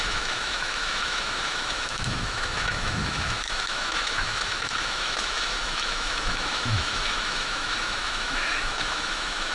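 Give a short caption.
Mountain bike rolling down a dirt trail: a steady, muffled hiss of tyres and wind.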